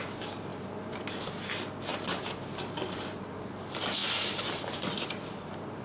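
Paper rustling with soft handling clicks, one louder rustle about four seconds in.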